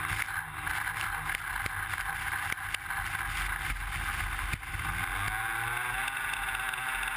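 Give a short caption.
Jett .90 two-stroke glow engine of an RC plane running close to the microphone, mostly at low revs with its pitch wavering up and down.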